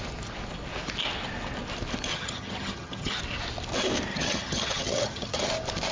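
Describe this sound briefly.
Handling noise from gloved hands working a diesel fuel filter bowl.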